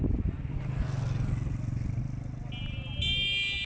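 A motor vehicle engine running steadily. Near the end a vehicle horn sounds loudly for under a second.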